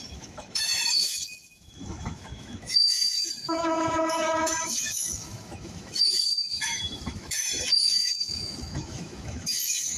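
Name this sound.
train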